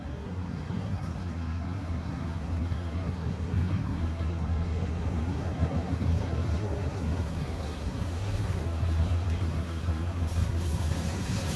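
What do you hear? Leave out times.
Freight train rolling past with a steady low rumble.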